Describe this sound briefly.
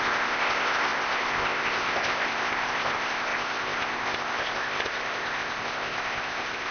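A large concert-hall audience applauding steadily.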